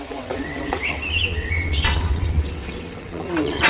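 Small birds chirping in short twittering phrases, over a low wind rumble on the microphone, with two sharp knocks, one about two seconds in and one near the end.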